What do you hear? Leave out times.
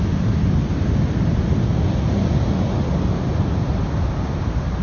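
Large ocean waves breaking and whitewater washing up the beach, a steady low rumble of surf mixed with wind on the microphone.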